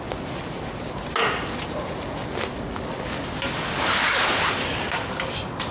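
Rubber breather hose being worked back onto its fitting on a Land Rover Discovery 3 front differential by a gloved hand. There is one sharp click about a second in, two lighter ticks later, and a stretch of rubbing around the middle.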